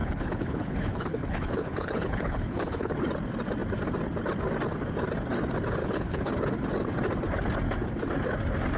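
Tracked excavator's diesel engine running while it tears into a mobile home, with irregular cracks, knocks and clanks of breaking debris.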